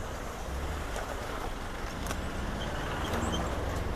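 Hero XPulse 200 dirt bike's single-cylinder engine running steadily as the motorcycle rides along the trail.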